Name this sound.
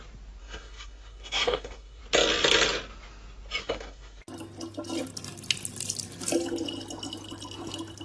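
metal bowl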